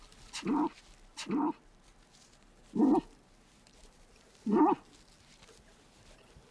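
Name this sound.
Tasmanian devil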